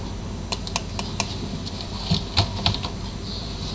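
Computer keyboard keystrokes typing, in two short irregular runs of clicks, over a faint steady hum.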